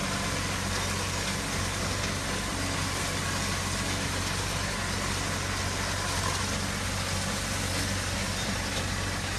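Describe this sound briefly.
Small diesel farm tractor's engine running steadily at an even speed, heard close up from the driver's seat as it drives along the crop rows.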